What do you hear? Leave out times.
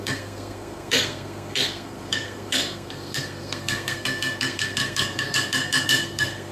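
Cutlery clinking against a small glass bowl while stirring pepper paste to dissolve it in olive oil, lemon juice and pomegranate molasses.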